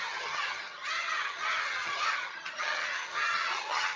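A group of young children shouting and cheering together, the many voices overlapping in loud swells.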